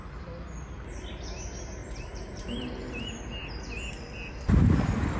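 Small birds chirping outdoors, a run of short repeated chirps over quiet rural ambience. About four and a half seconds in, a louder low rumbling noise cuts in suddenly.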